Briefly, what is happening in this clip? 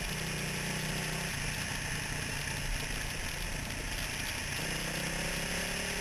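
2003 Honda CRF450R dirt bike's single-cylinder four-stroke engine running at a steady trail-riding pace.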